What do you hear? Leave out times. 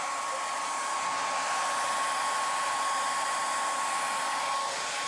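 Conair 1875 handheld hair dryer running on a steady setting: a constant rushing blow of air with a thin, steady whine from its motor.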